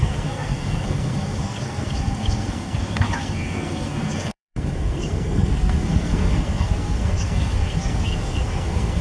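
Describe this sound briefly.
Outdoor ambience.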